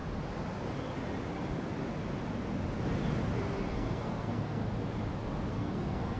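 Steady wind rumbling on the microphone over the wash of ocean surf.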